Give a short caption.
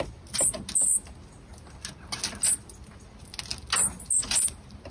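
Dark-eyed juncos foraging in a wooden platform feeder of black sunflower seeds: scattered small clicks and high ticks as seeds are picked and shuffled.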